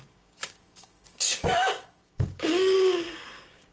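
A tarot deck handled and shuffled by hand: a few soft card clicks, then two sharp taps about a second apart. Each tap is followed by a woman's wordless vocal sound, and the second sound is a long, drawn-out sigh.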